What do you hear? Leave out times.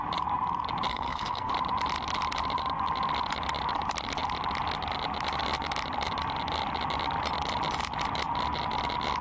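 Electric mountain bike on a gravel track: a steady motor whine over constant rattling and tyre noise.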